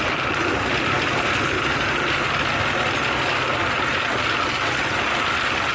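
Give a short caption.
Many glass marbles rolling along wooden marble-run tracks: a continuous rolling rumble thick with small clicks and clatter.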